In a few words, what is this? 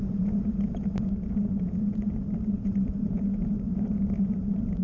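wind noise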